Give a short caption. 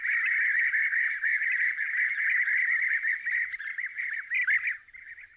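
Bee-eaters calling in short, rolling calls repeated in quick succession.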